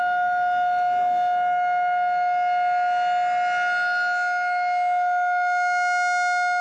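Outdoor civil-defense warning siren sounding one loud, steady tone with no rise or fall in pitch. It is the siren's first-Saturday-of-the-month sounding, the routine monthly test.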